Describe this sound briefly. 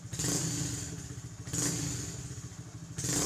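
Honda Grom's 125cc single-cylinder four-stroke engine through an M4 slip-on exhaust with its baffle in (sort of), idling in neutral and revved with five quick throttle blips, the fourth held a little longer, settling back to idle between them.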